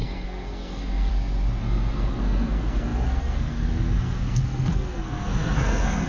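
Car engine and road noise heard from inside the cabin as a steady low rumble, with a few sharp clicks near the start and again about four seconds in.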